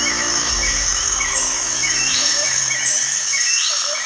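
A nature soundscape: a steady high insect trill, like crickets, and a short chirping call repeating two or three times a second, over low held tones. It fades out near the end.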